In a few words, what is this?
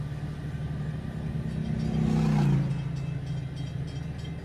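railroad crossing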